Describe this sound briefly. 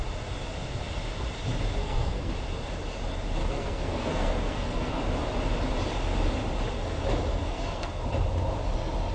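Alex regional train running along the track: a steady low rumble of wheels on rails.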